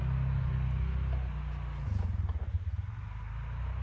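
A distant ATV engine running as it goes down a hill trail. It is a low, steady note that turns uneven about halfway through.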